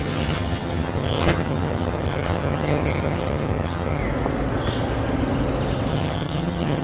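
Outdoor woodland ambience: a steady background hiss with small birds giving short chirps, more often in the second half, and a single sharp click about one and a half seconds in.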